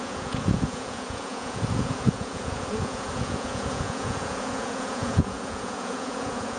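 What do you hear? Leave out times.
Dense, steady buzzing of many honeybees flying around their hive entrances, a busy colony at work on a sweet clover nectar flow.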